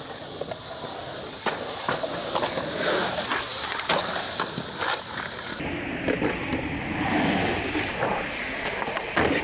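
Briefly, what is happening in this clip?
Skateboard wheels rolling on concrete, with sharp clacks of the board's tail popping and landing.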